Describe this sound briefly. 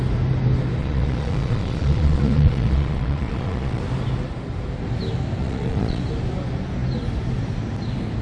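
Waterfront city ambience.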